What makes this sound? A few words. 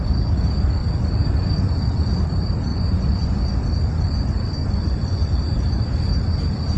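cricket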